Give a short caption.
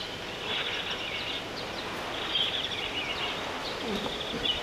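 Common starling nestlings calling from a nest box: a steady run of short, high, raspy begging calls.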